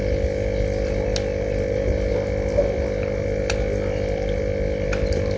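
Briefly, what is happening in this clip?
A steady hum with running water, broken a few times by short splashes as catfish feed at the surface on a floating watermelon slice.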